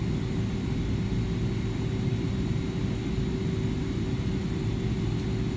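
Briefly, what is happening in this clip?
Airliner cabin noise while taxiing: a steady low rumble from the engines and the cabin air system, with a few steady humming tones over it.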